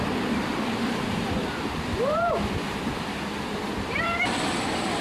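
Steady rush of wind and water with the low drone of an offshore racing powerboat running at speed. A short rising-then-falling cry cuts through about two seconds in.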